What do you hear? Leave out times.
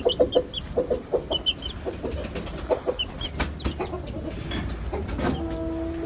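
Broody hen on her nest of eggs clucking.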